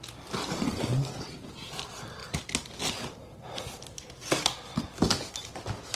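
Box cutter slitting the packing tape along the seam of a large cardboard box, with cardboard scraping and rustling as the flaps are worked loose, and a few sharp knocks in the second half.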